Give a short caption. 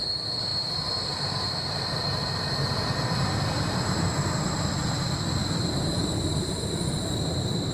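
NR class diesel locomotives hauling a long passenger train around a curve, their engine rumble and rolling noise growing steadily louder as the train approaches and passes.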